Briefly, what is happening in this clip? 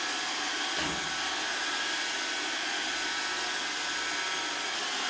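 Roomba robot vacuum running: a steady whir of its suction motor and brushes with a steady high whine on top.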